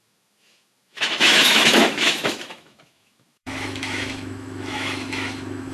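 A paper bag crackles loudly for about two seconds as a cat pushes into it, then fades. After a short silence a small toy car's electric motor starts whirring, a steady hum with a pulsing hiss.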